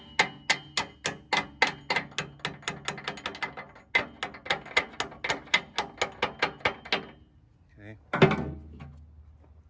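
Rapid hammer blows on a steel pivot pin, about four a second with a metallic ring, driving the worn upper hydraulic cylinder pin out of a skid steer's Bob-Tach quick attach. The blows pause briefly about three and a half seconds in and stop near the end.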